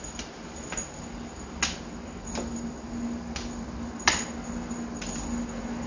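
A feather wand cat toy being swung and flicked, giving a few sharp ticks and taps against the window, the loudest about four seconds in, over a low steady hum.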